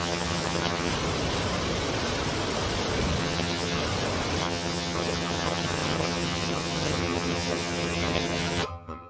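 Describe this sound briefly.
Fire hydrant blasting a high-pressure jet of water against a car.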